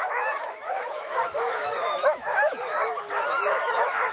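A yard of chained sled dogs barking together, many calls overlapping thickly without a break.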